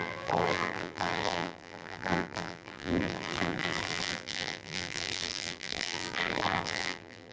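Clear plastic packaging bags crinkling and rustling in the hands, with irregular clicks and taps, as the bagged USB cable and small parts come out of a pen tablet's box. The handling is busiest in the middle and dies away near the end.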